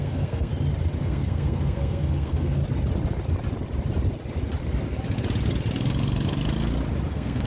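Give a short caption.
The engine of a moving vehicle running steadily under road and wind noise while driving.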